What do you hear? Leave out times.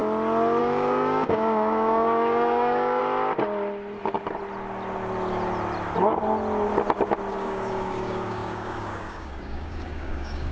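Supercar engine revving: the revs fall away, a few short blips follow.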